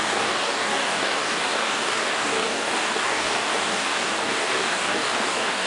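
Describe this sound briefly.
Mountain stream running over smooth rock slabs and through a small cascade between boulders: a steady, even rush of water.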